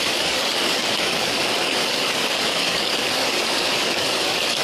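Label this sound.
rain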